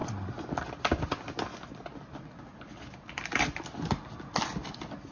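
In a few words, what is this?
paper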